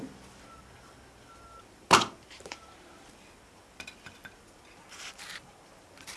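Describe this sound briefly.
Intermittent knocks and clinks of cookware and utensils being handled, with quiet gaps between.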